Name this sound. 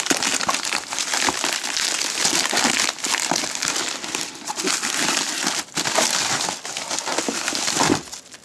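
plastic wrap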